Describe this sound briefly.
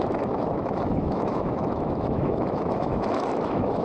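Continuous engine noise of stock cars running laps on an oval track, a dense unbroken wash of sound.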